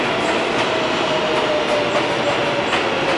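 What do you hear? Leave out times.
R188 subway train pulling into a station and slowing: continuous wheel and running noise on the rails, with a motor whine that falls in pitch as the train slows.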